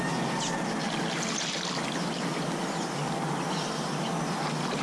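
Hooked fish splashing at the water's surface as it is played on light line, a couple of soft splashes over a steady hiss.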